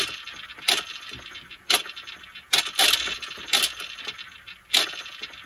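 Sharp plastic clicks about once a second from the Mattel Dino Alive Aladar toy dinosaur moving inside its plastic egg, knocking against the shell as it tries to hatch.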